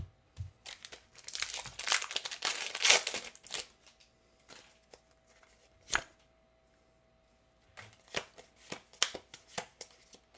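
Foil wrapper of a Pokémon card booster pack crinkling as it is torn open and handled, densest from about one and a half seconds in to about four seconds. Scattered sharp clicks and taps of handling follow, one about six seconds in and a cluster near the end.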